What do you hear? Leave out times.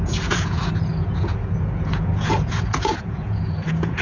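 Double-sided tape being pulled from its roll and pressed onto sheets of paper: scattered paper rustles and crisp clicks and taps.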